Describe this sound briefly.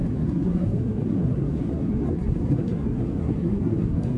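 Steady low rumble of an Airbus A319's jet engines and airflow heard from inside the cabin as the airliner rolls along the runway at low power.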